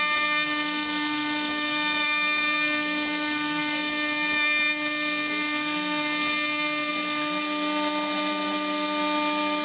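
CNC router running with a steady whine of many stacked tones as its spindle bit cuts grooves in plywood, with a lower wavering tone under it.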